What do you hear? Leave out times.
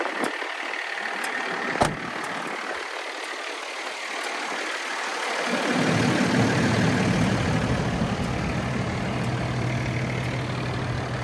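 A 6.7L Cummins diesel in a Freightliner M2 truck idling steadily.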